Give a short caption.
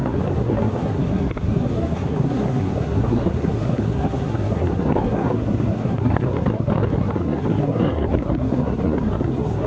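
Wind buffeting the microphone over the steady rumble of a vehicle moving along the road.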